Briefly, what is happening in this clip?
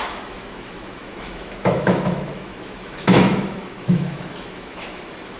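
Small plastic bottle being flipped and landing on a wooden tabletop: a string of sharp knocks, about six.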